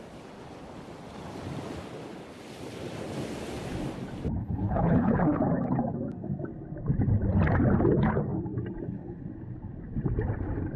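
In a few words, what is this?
scuba bubbles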